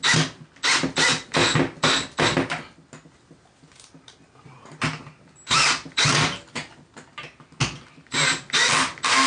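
Power drill run in short trigger bursts: about seven quick pulses in a row, then a few longer runs later on.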